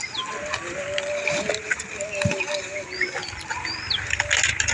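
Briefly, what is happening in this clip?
Sharp snaps and cracks, some loud, of cauliflower stalks and leaves being cut and broken off during harvesting. Small birds chirp in short clusters of quick notes throughout.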